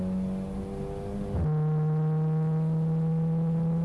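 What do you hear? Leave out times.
Saloon racing car's engine running hard under load. Its pitch climbs slowly through each gear.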